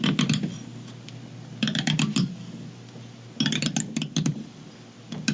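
Hand-cranked steel-roller metal corrugator (FDJ DA401) crimping a thin copper strip as its key is turned, giving four short bursts of rapid clicking from the rollers and crank.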